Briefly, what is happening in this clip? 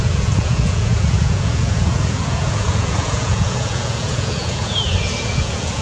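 Steady low outdoor rumble with a hiss over it, with no clear single source.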